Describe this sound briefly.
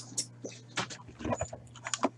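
Typing on a computer keyboard: irregular sharp clicks and taps, over a faint steady low hum.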